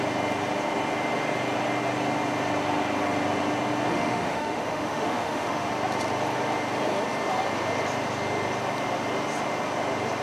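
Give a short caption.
A steady mechanical hum with a few constant tones, unchanging throughout, with faint indistinct voices.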